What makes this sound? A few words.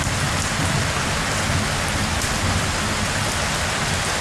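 rain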